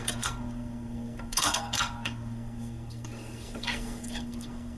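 Two sharp metal clicks about a second and a half and two seconds in, from the hydraulic bench press and reducing die as a coin ring is pressed smaller, over a steady low hum.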